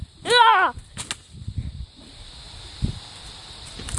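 A child's short yell, then two sharp cracks about a second in, a stick or bamboo cane striking during a play sword fight. A dull thump follows near the end.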